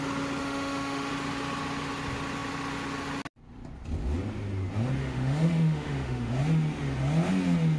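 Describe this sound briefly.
Freshly overhauled Hyundai Santro Xing 1.1-litre four-cylinder petrol engine idling steadily just after its first start.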